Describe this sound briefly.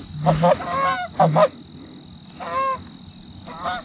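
A flock of Canada geese honking in flight: a string of short honks in bunches, some overlapping.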